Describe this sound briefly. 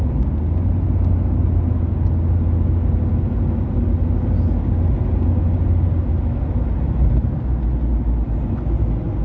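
A car driving, heard from inside the cabin.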